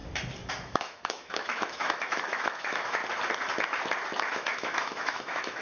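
A few people applauding. A handful of separate claps comes first, then the clapping fills in to a steady patter about a second in.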